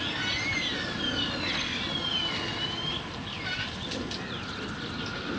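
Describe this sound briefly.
Birds calling over steady outdoor background noise.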